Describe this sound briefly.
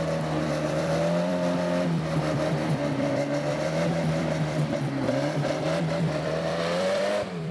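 Engine of a hot-rodded racing tractor running hard, its pitch rising and falling in several sweeps as it accelerates and eases off.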